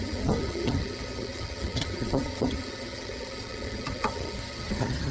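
Steady low hum of a mini fridge, muffled, heard from inside its closed cabinet, with a few faint clicks scattered through; the hum cuts out about five seconds in.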